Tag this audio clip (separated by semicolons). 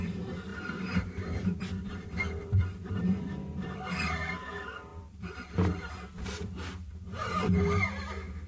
acoustic; cello; foley; grab; grabbing; guitar; handling; hollow; instrument; knock; knocking; manipulation; moving; piccolo; rub; rubbing; strings; violin; wood